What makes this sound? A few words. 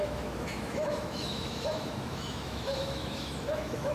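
animal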